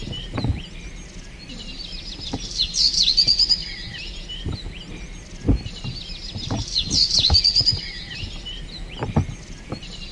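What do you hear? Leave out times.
Birds chirping in a repeating pattern.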